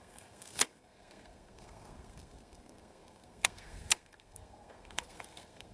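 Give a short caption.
Bass fishing from a boat deck.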